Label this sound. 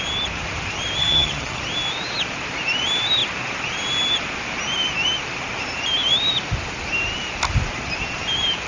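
eaglet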